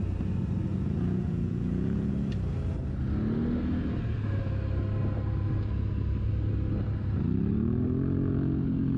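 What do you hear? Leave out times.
All-terrain vehicle engine running under load off-road, a steady low rumble that rises and falls in pitch as the throttle is worked.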